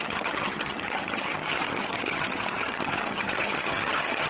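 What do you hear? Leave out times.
Outdoor city ambience.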